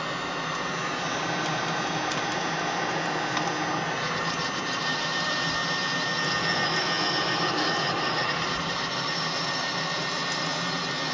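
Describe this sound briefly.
Electric hot-air charcoal lighter blowing into a bed of lump charcoal to light it.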